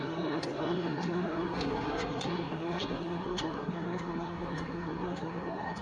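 Automatic dumpling-wrapper pressing and cutting machine running: a steady mechanical hum with a regular light click, a little under two a second.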